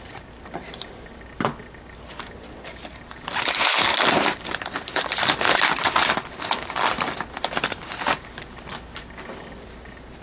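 Crinkly plastic wrapper being crumpled and torn, a dense run of sharp crackles lasting about five seconds, starting a few seconds in after some faint clicks of handling.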